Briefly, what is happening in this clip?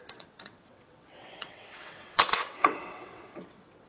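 Scattered metal clicks and clinks of hands working the tool post and tools of a small metal lathe.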